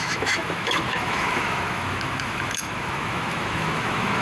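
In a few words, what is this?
metal parts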